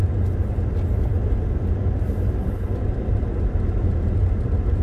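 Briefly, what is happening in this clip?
A car driving steadily along a road: an even, low road-and-engine noise that holds constant with no changes in speed or gear.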